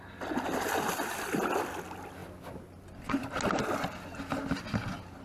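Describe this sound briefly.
A hooked largemouth bass splashing and thrashing at the water's surface in repeated bursts as it is fought in beside a small boat.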